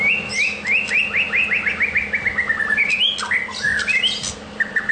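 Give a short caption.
Caged white-rumped shamas (murai batu) singing without a break: varied whistled phrases, fast rattling trills and sharp clicking calls, one phrase following another.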